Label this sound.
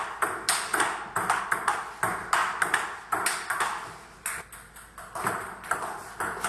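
table tennis ball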